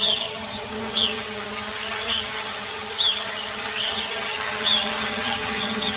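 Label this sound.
buzzing hum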